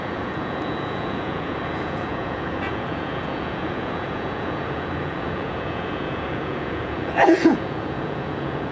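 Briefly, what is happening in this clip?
Boeing 777-300ER's GE90 jet engines at taxi power, a steady rushing hum with a faint high whine.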